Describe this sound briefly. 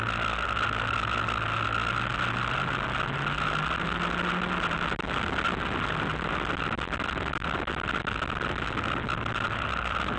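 Dirt-track race car's engine heard loudly from inside the car, running hard under load.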